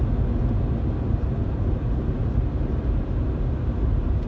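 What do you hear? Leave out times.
Steady low road and engine rumble inside a moving car.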